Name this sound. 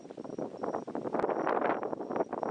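wind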